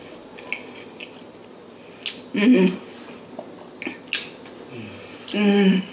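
Close-miked chewing of soft chili cheese steak fries, with small sharp mouth and fork clicks. Two short hummed "mmm"s of enjoyment come about three and six seconds in; the first is the louder.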